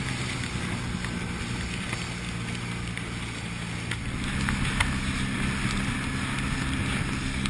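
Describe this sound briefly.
Outboard motor of an inflatable boat running under way. Its engine note holds steady and shifts pitch a few times as the throttle changes. Wind and water rush underneath, with occasional knocks of the hull on the chop.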